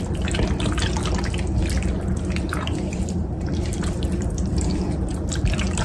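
A spatula stirring a thick, creamy shredded-chicken casserole mixture in a glass mixing bowl: faint wet squishing with scattered small clicks.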